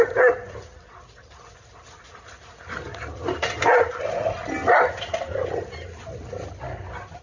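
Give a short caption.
Dogs barking while playing in a group.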